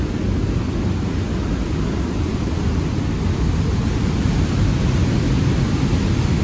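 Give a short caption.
Waterfall's water pouring in a loud, steady rush, heaviest in the low range.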